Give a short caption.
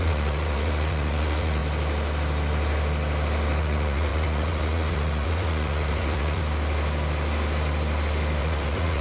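Large Hantai Iron Works log band saw running steadily while cutting a slab from a big log on its carriage, a loud even drone with a slow regular pulse in its low hum.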